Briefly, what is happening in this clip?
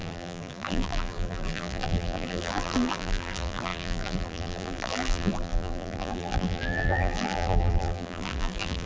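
Kayak paddle strokes through calm sea water.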